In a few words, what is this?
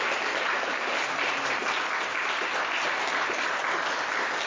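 applause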